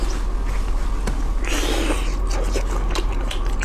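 Close-miked mouth sounds of biting and chewing a soft, sticky glutinous rice cake (osmanthus tiaotou gao filled with red bean paste): many small wet smacks and mouth clicks, with a brief breathy rush about one and a half seconds in, over a steady low electrical hum.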